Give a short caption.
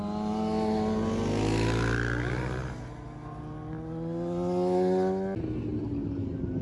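600cc racing sport bikes passing through a corner in succession.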